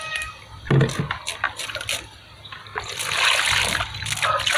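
Water poured from a plastic basin splashes into a plastic tub of skinned snakes, with a sharp knock about half a second in. Later comes wet splashing and scraping as a knife works along a snake in the water.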